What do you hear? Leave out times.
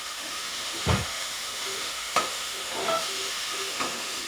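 Potatoes and spice paste sizzling in a nonstick kadai as a spatula stirs them, scraping and knocking against the pan several times. This is the masala and potatoes being fried together (kosha).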